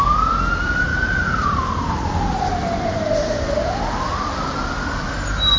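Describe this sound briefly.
Emergency vehicle siren wailing over steady low traffic rumble.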